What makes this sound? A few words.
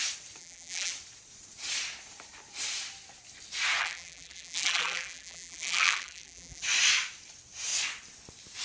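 broom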